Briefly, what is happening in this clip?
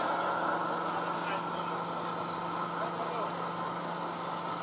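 Small electric feed pellet mill (a 220-volt motor-driven machine) running steadily under load as it presses feed into pellets, a constant machine hum with a couple of brief knocks.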